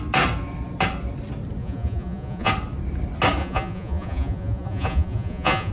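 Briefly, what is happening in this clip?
Sharp metal clinks and taps, about ten of them at irregular intervals, as the metal parts of a motorcycle's front fork and triple clamp knock together while being fitted.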